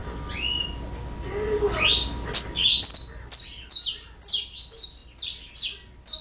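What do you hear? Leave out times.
Domestic canary chirping in its cage.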